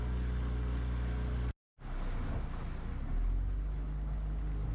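Mercury 9.9 horsepower four-stroke kicker outboard running steadily, pushing the boat at low speed, with water rushing in the wake and wind on the microphone. The sound cuts out briefly just under two seconds in, then the motor hum returns, its low drone growing louder about a second later.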